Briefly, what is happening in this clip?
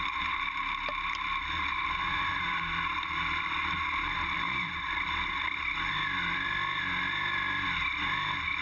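BMW F800GS motorcycle's parallel-twin engine running steadily as the bike climbs a grassy slope.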